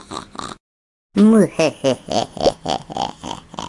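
A laughter sound clip over the meme card: rapid pulsing laughter that stops for about half a second a second in, then plays again.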